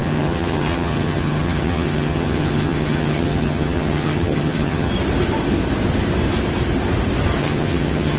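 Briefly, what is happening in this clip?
Loaded coal train's hopper cars rolling steadily past: a continuous rumble of steel wheels on rail, with clicking over the rail joints.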